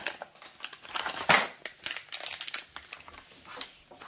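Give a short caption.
Clear plastic bag crinkling as a boxed part is lifted out of its cardboard box and handled.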